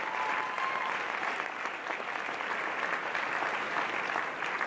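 Audience applauding steadily, a dense clapping from many hands, with one held high note from the crowd over the first second.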